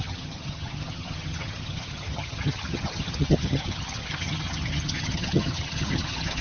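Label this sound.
water feature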